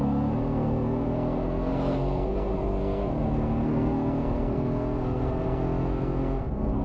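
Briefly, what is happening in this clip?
Mercedes-AMG G63's twin-turbo V8 with a full Quicksilver exhaust, heard from inside the cabin while accelerating hard. The engine note climbs in pitch and falls back at each upshift, over and over.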